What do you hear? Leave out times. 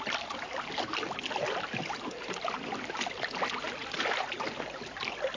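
Lake water lapping and splashing around a floating wooden log in small, irregular splashes.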